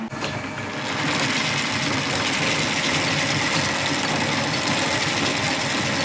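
Lorch plain turning lathe starting up and running, its belt-driven spindle turning the spur gears of a thread-cutting attachment. The whirr of the meshing gears builds over the first second or so, then runs steadily. It is running pretty nicely in this direction.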